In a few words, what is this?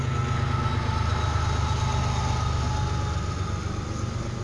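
train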